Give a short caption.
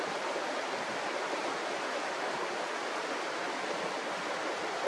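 Mountain river flowing, a steady rush of water that holds even throughout.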